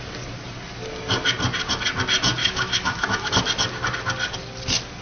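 Scratch-off coating on a lottery ticket being scratched away in quick, rapid strokes, several a second, starting about a second in and stopping about four and a half seconds in, with one last stroke just after.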